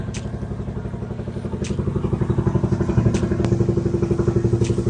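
Engine of a motorized bangka outrigger boat running steadily under way, a fast even pulsing that gets a little louder about two seconds in. A few sharp clicks sound over it.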